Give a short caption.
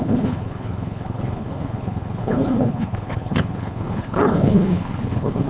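Papillon dog breathing hard in short, noisy bursts, about eight at irregular intervals, as it pushes through deep snow close to the microphone.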